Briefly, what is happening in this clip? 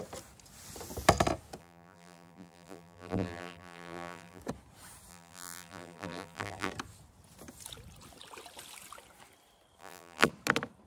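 Irregular knocks and rustling of gear being handled against a kayak's hull.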